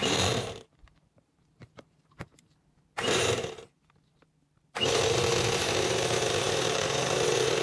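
Electric hand mixer's twin beaters whirring in cake batter: two short pulses of under a second each, then running steadily from about halfway.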